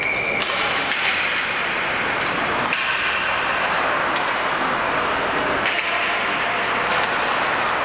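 Ice hockey in play: sharp clacks of sticks and puck on the ice and boards over steady arena noise, with a short, steady high tone near the start and another about two and a half seconds in.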